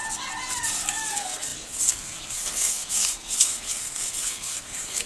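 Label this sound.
rooster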